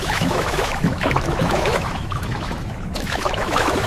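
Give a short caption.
Water rushing and splashing along the bow of a stand-up paddleboard as it moves under paddle strokes, swelling unevenly. There are three short low thumps.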